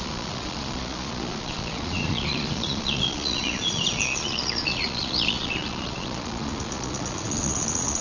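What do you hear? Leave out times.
Insects chirring with a steady high-pitched trill that never lets up. Over it, songbirds sing short phrases of quick chirps, in several separate bouts.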